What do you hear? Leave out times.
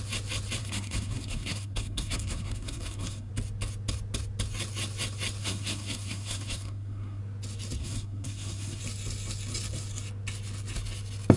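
Small bristle brush scrubbing the solder side of a VCR power-supply circuit board in quick back-and-forth strokes, cleaning up the pads around a joint corroded by a leaking capacitor.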